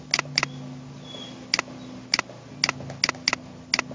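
Computer mouse button clicked eight times, short sharp single clicks at uneven spacing, over a faint steady low hum.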